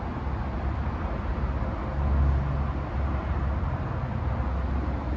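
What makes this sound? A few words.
car engine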